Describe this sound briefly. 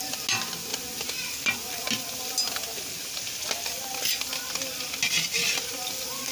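Battered chicken pieces sizzling as they deep-fry in hot oil in a wok, with a metal spoon and a slotted skimmer scraping and clinking against the pan as the pieces are turned and lifted out.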